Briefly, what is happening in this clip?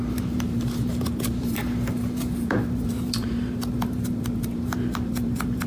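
Small clicks and paper handling from working a rubber date stamp and small paper tags.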